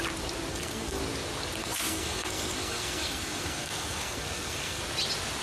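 Steady low rumble of wind buffeting the microphone, with one sharp click about one and a half seconds in and a few fainter ticks.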